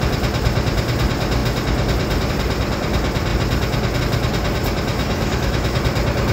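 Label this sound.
machine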